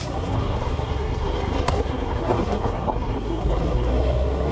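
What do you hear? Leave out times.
Small motorcycle engine running steadily while being ridden, with wind rumbling on the microphone.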